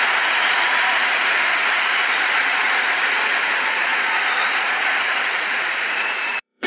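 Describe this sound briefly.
Large audience in an arena applauding.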